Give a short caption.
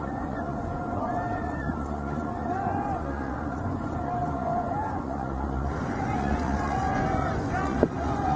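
People on a crowded dinghy shouting and screaming, with wavering, wailing voices over the steady rumble of boat engines and sea.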